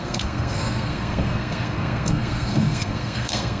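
A few light clicks from a hand tool on wiring, over a steady low hum.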